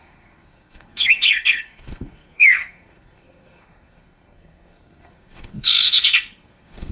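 Common iora calling: a quick run of chattering notes, then a single whistle sliding steeply down in pitch, and a few seconds later a harsher burst of rapid notes. A few soft low thumps come in between.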